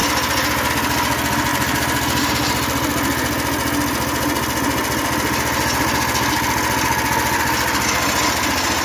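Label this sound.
saw engine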